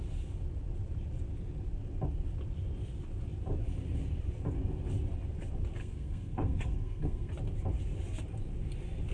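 Passenger train running, heard from inside the carriage: a steady low rumble with scattered, irregular knocks and clacks, the loudest about six seconds in.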